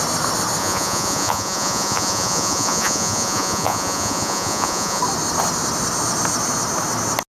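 Steady outdoor street ambience: an even background hiss and hum, with a few sharp clicks. The sound cuts out for a moment just before the end.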